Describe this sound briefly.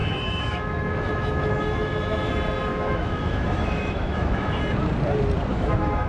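Busy street traffic noise with car horns honking.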